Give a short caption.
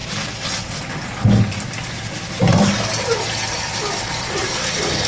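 Kitchen tap running into a plastic basin in the sink.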